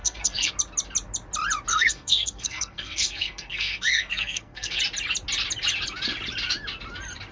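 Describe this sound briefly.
Cockatiel chick's rapid, rhythmic begging chirps as its father feeds it beak-to-beak, a continuous stream of short high calls with a few louder ones.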